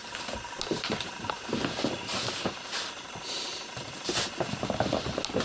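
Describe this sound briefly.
Kittens scampering and scuffling at play: soft, irregular pattering and scratching.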